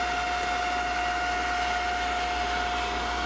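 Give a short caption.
Waste-vegetable-oil centrifuge spinning at full speed, a steady high whine over an even rushing noise as it cleans the oil.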